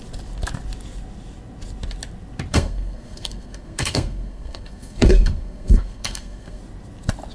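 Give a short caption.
Hard plastic trading-card holders (top loaders, magnetic holders and graded slabs) clicking and clacking against one another and the table as cards are sorted and stacked. Scattered sharp clicks.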